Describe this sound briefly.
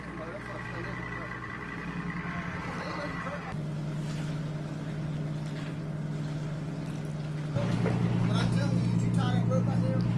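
Work boat's engine running with a steady low hum, its pitch and level changing abruptly a few times between shots. Faint crew voices come through at times.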